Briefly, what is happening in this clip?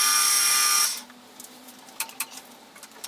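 Milling machine spindle running with a steady whine while a drill bit cuts holes through a metal plate.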